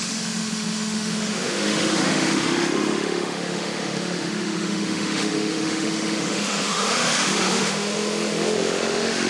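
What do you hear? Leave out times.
A motor vehicle engine running steadily, its pitch shifting slowly.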